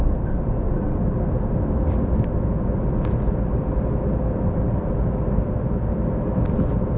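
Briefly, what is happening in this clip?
Steady low rumble with a constant hum inside a Las Vegas Monorail car.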